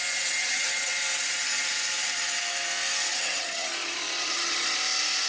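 Soviet-made 1980s circular saw running and cutting 8 mm plywood: a steady whine with a hiss.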